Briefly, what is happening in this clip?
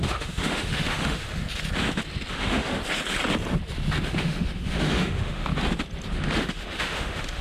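Strong wind buffeting a GoPro Hero 8's microphone, loud and gusting, with footsteps crunching in snow underneath.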